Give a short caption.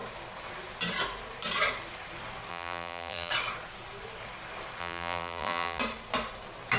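Plastic slotted spatula scraping and clacking against a white-coated wok as mushrooms and chicken in a little sauce are stir-fried, with a steady low sizzle underneath. The strokes come irregularly.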